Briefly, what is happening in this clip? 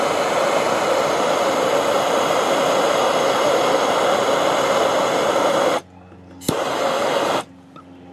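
Hand-held Bernzomatic gas torch burning with a steady hiss as it heats a steel bolt.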